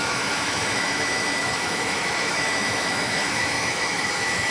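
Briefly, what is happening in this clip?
Handheld embossing heat tool blowing steadily with a thin high whine, drying water-spritzed cardstock.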